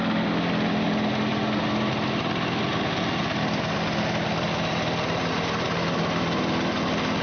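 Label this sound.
road roller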